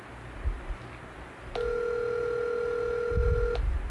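Telephone ringback tone: one steady two-second ring, the sign of an outgoing call ringing at the other end, unanswered. Low thumps sound twice, under a second in and again near the end of the ring.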